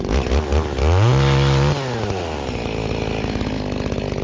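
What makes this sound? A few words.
engine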